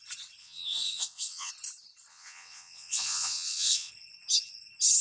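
Insects shrilling in a steady high drone. Irregular high crackles fill the first two seconds, and two loud buzzing bursts of about a second each come about three and five seconds in.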